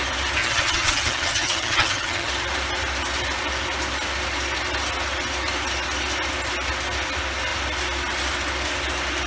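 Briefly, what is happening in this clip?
Antonio Carraro TRX 9900 tractor's diesel engine running steadily while driving its rear rotavator through the soil.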